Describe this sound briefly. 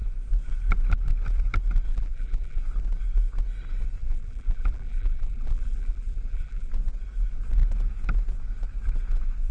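Mountain bike rolling fast over a rough, rutted dirt track, with wind buffeting the microphone as a constant low rumble and frequent knocks and rattles from the bike over bumps.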